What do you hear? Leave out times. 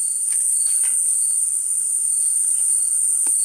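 Night insect chorus: crickets trilling steadily at a high pitch.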